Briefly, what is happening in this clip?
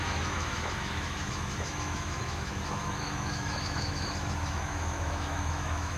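Insects chirring steadily over a low, steady hum.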